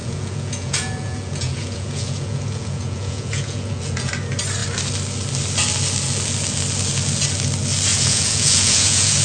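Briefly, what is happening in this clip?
Lobster and oil sizzling on a hot steel teppanyaki griddle, swelling louder a few times.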